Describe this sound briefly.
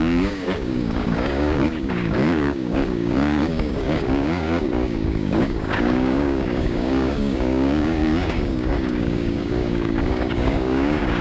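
Dirt bike engine revving up and down continually as it is ridden, with frequent knocks and clatter from the bike working over rocky ground.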